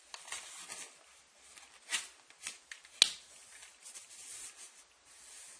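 Paper being handled, folded and creased by hand on a table: faint scattered rustles and crinkles, with one sharp crisp snap a little past three seconds in and a short steady rustle near the end as the fold is pressed flat.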